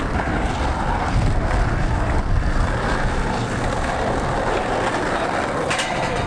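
Skateboard wheels rolling on concrete, then a sharp clack about six seconds in as the board lands on a round metal rail and slides along it.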